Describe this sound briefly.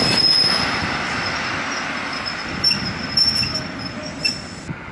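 EN57 electric multiple unit pulling into the station. Its running noise grows louder as it comes past and slows.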